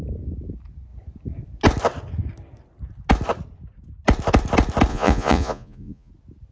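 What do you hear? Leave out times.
Bersa .380 ACP semi-automatic pistol firing, loud.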